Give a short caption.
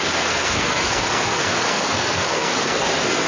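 Heavy rain pouring in a strong windstorm, a loud, steady hiss with irregular low gusts of wind underneath.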